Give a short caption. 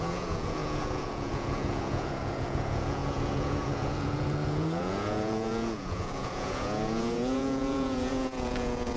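Arctic Cat ZR 6000 R XC snowmobile's 600 cc two-stroke twin running under throttle, picked up by a helmet microphone.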